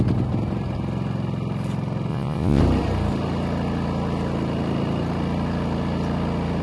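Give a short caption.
WEN 3800-watt inverter generator's small engine starting up and running.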